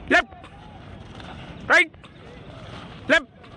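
A man's voice giving short single-syllable shouted calls, three of them about a second and a half apart, each falling in pitch, like a drill instructor's count. Faint steady outdoor background noise lies underneath.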